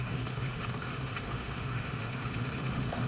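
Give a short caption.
Steady trickle of water running into shallow field water.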